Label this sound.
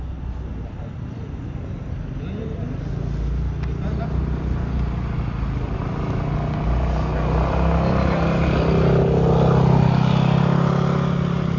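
vehicle engine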